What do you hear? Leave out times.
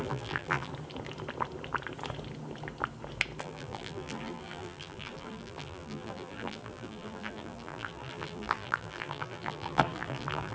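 A pot of thick vegetable soup simmering, bubbles popping irregularly over a steady low hum.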